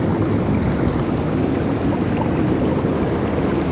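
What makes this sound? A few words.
ambience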